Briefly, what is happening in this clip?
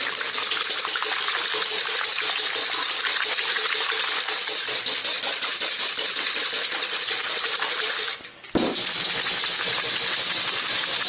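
Wire balloon whisk beating eggs in a copper bowl: a fast, steady scraping clatter of the wires against the metal.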